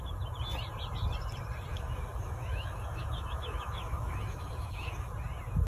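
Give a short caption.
Songbirds chirping and calling on and off over a low, uneven rumble.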